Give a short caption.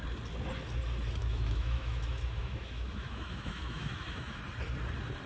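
Heavy diesel earthmoving machinery, a bulldozer and a dump truck, running steadily with a continuous low rumble.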